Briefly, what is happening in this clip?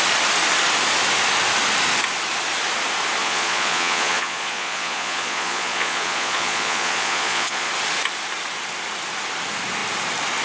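Heavy rain falling steadily in a thunderstorm.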